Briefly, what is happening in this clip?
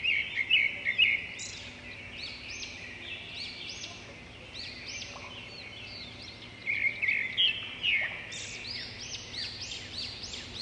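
Songbirds singing outdoors.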